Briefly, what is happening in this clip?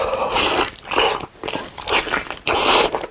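Close-miked biting and chewing of sauce-glazed fried chicken drumsticks. Crisp crunches of the coating come again and again, mixed with wet chewing, all the way through.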